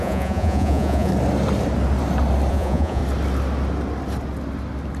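Low, steady wind rumble buffeting the phone's microphone outdoors, easing slightly near the end.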